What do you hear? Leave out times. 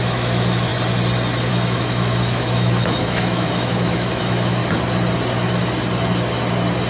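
Steady low hum of a rolled-ice-cream machine's refrigerated cold plate running, with a few faint light clicks.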